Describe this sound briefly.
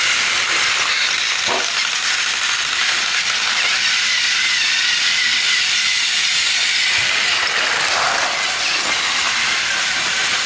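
Battery-powered Trackmaster toy train engines whirring steadily as they run along plastic track, with a few light clicks and knocks.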